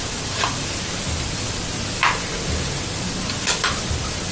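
A few faint plastic clicks from a Samsung Galaxy S3 Mini's back cover being pried off, with two close together about three and a half seconds in. The cover is stiff to open.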